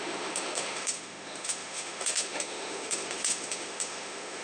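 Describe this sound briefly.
A small wood fire under a wok crackles with sharp, irregular clicks while cassava leaves are stirred in the pan with a stick.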